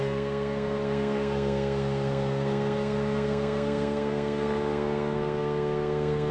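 Gladiator 9.8 outboard motor running at steady high revs during its break-in, pushing the boat along on the plane. The pitch holds nearly level, creeping up slightly.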